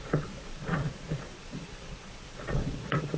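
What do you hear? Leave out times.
Water lapping against an aluminium fishing boat's hull.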